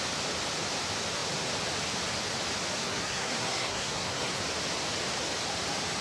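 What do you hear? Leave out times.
Clear mountain stream rushing through rapids between boulders, the water just below a waterfall: a loud, steady rush of water with no change.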